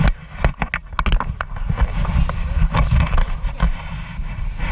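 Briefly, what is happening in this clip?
Wind buffeting the microphone: a loud, gusting low rumble with frequent crackles, easing briefly a couple of times.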